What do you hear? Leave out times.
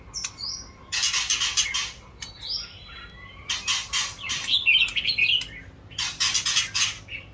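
White-rumped shama singing: repeated bursts of fast, dry clicking rattles traded with short whistled notes that slide in pitch.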